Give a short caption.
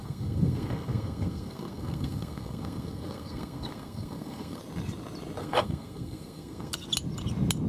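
Gusty wind rumbling on the microphone.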